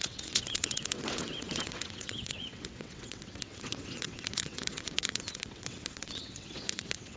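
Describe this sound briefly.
Wood fire crackling and popping, with small birds chirping in the background.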